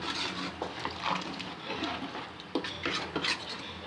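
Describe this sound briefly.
Steel spoon stirring chickpeas in a thin, watery gravy in a metal pot, with irregular scrapes and clinks of the spoon against the pot.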